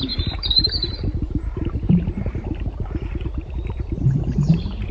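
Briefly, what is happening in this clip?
Soundscape of birdsong over water.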